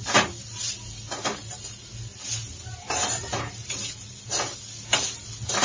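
Metal spoon scraping and knocking against a stainless-steel kadhai as grated fresh coconut is stirred and roasted in ghee, in irregular strokes every half second to a second. A low steady hum runs underneath.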